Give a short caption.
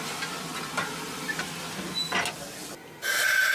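In the cab of a 1928 steam locomotive, the coal shovel and firebox door clank and scrape as the firebox is fired, over a steady rush.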